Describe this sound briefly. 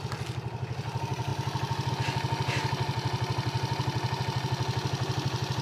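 Suzuki Shogun motorcycle's single-cylinder four-stroke engine idling steadily, with its loose centrifugal clutch shoes and wobbling clutch housing repaired, the fault that had made it knock.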